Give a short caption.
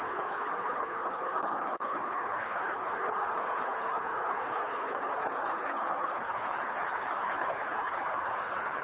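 Skyteam Monkey 125 cc single-cylinder four-stroke engine accelerating.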